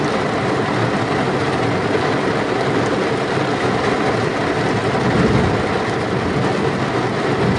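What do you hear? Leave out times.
Heavy rain falling steadily, with thunder rumbling low underneath.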